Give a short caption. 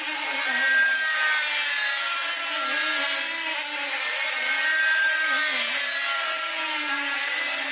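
Several small diesel model aircraft engines on control-line combat planes running flat out together, a high buzzing whine.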